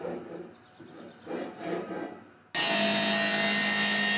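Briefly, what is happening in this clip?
Sliding-table panel saw cutting through a wooden board.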